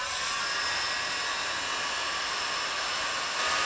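Handheld heat gun switched on and running steadily, a rush of air with a faint whine in it, a little louder near the end. It is blowing hot air onto old vinyl decals to make them bubble up for scraping.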